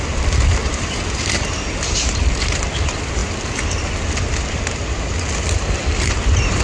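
Stretched plastic wrap of a hammock crackling under a person's weight, with sharp ticks coming irregularly about once a second over a low steady rumble.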